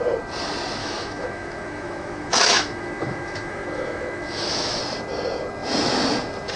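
Handling noises from reassembling an open laptop: one sharp plastic clack about two seconds in, and a few soft rustling brushes of hands and the plastic bottom cover.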